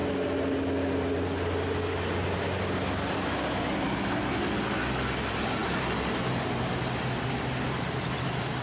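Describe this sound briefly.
Diesel engines of buses and trucks driving past at close range, the engine notes rising and falling in pitch as each vehicle passes, over steady road noise.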